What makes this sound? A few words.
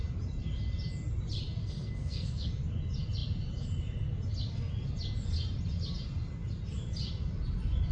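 bird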